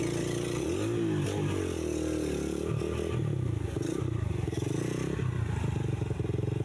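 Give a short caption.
Small motorcycle engine running steadily while carrying a rider and passenger.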